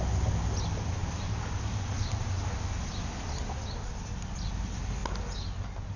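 Outdoor ambience: a low rumble on the microphone, with short high bird chirps recurring every second or so and a single sharp click about four and a half seconds in.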